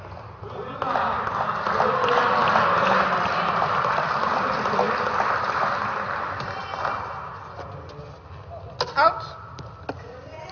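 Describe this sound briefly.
Indistinct voices and chatter in a large sports hall, in two louder stretches.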